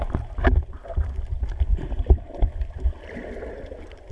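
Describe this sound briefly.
Muffled underwater sound through a GoPro's waterproof housing.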